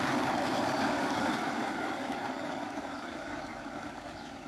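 Road vehicle noise while travelling: a loud, rushing engine and road noise that is loudest in the first second or two and slowly fades.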